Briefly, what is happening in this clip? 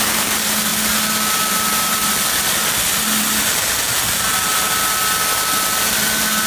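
Tormach PCNC 770 CNC mill's spindle running an end mill through aluminium as it cuts a clamp recess, over a steady hiss of mist coolant.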